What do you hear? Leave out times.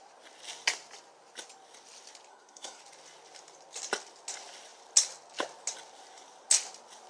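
Dry brush and branches being cut and broken up: irregular sharp snaps and cracks, a dozen or so.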